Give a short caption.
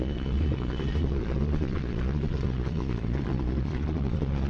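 Loud steady low rumble of a bus's diesel engine idling, mixed with wind buffeting the microphone.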